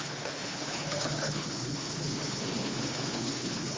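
Coconut-milk sauce with chopped pork and fish paste bubbling and sizzling steadily in a metal pan on a portable gas stove, with a light ladle click at the very start.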